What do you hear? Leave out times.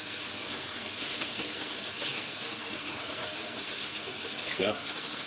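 Tap water running steadily into a bathtub as it fills.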